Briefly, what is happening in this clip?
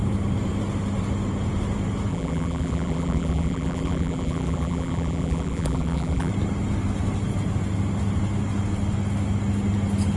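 A steady low mechanical hum with a constant low rumble under it.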